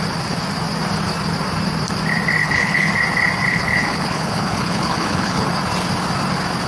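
Steady high-pitched insect drone of a tropical forest, with a short run of quick chirps about two seconds in.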